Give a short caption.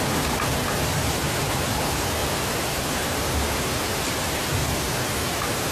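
Steady hiss.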